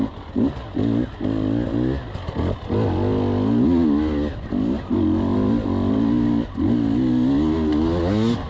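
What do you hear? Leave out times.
Enduro dirt bike engine, heard close from the rider's on-board camera, revving up and down constantly as the throttle is worked over rough forest singletrack.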